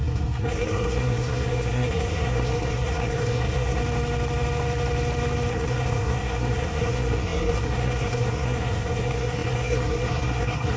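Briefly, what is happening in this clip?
Fishing boat's engine running steadily.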